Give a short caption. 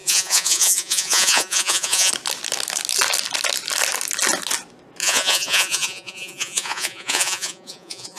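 Foil wrapper of a Panini Prizm basketball trading-card pack crinkling as it is torn open and pulled apart by hand: a dense run of crackles.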